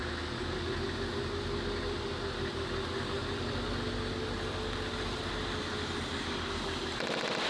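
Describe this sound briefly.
Diesel engines of military vehicles, an eight-wheeled Stryker and a Humvee, running as they drive past.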